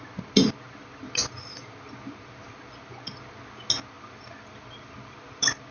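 Close-miked chewing of a mouthful of raw cabbage salad: faint, wet mouth clicks and smacks, about half a dozen at irregular intervals.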